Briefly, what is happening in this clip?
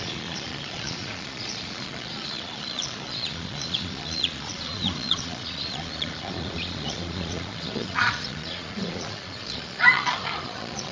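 A roll of thunder fading away over steady rain.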